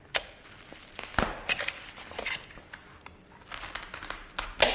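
Plastic packaging wrap crinkling and crackling as hands pull it off a parcel, in a string of sharp rustles, the loudest near the end.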